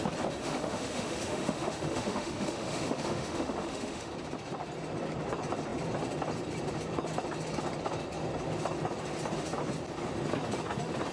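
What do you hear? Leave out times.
Talyllyn Railway narrow-gauge passenger carriage running along the line, heard from an open carriage window: a steady rumble with the wheels clattering over the rail joints.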